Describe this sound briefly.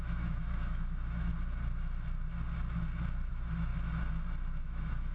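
Jeep's engine running at a steady, even pitch as it drives along a snowy trail, heard from a camera mounted on its hood.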